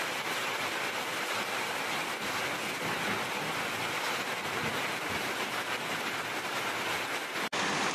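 Heavy hail mixed with rain pelting corrugated metal roofs and the ground: a dense, steady clatter. It cuts out for an instant near the end and comes back slightly louder.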